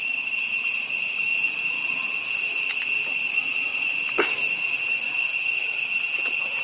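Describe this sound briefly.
Steady, shrill insect chorus holding one high pitch without a break.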